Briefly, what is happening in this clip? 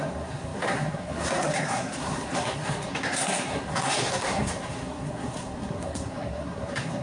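Scattered rustles and short mechanical clicks of a hand-held staple gun being unwrapped and handled, its magazine opened and loaded with staples.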